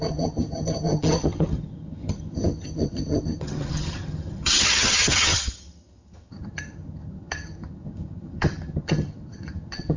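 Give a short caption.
Needle file rasping on the steel spline corners of an overdrive cone clutch hub in short groups of back-and-forth strokes, dressing dented corners that stopped the sun gear from fitting.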